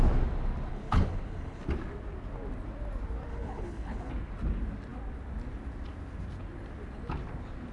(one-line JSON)
{"title": "Gohlis-Süd, Leipzig, Deutschland - gate of premises of neue musik leipzig", "date": "2016-09-21 15:15:00", "description": "The recording was made within the framework of a workshop about sound ecology of the class for sound art at Neue Musik Leipzig. Passing by cars, bycicles, people. A sack barrow, steps. Neue Musik Leipzig - Studio für Digitale Klanggestaltung.", "latitude": "51.36", "longitude": "12.36", "altitude": "111", "timezone": "Europe/Berlin"}